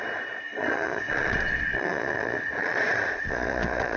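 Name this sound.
breathing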